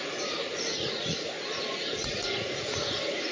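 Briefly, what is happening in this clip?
A brood of ducklings peeping, many short falling peeps overlapping in a continuous chorus.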